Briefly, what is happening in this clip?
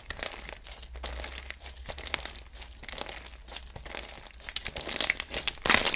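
Hands squishing, stretching and pulling apart thick white slime, giving a dense run of small crackles and pops, with louder spells as the slime is pulled and squeezed.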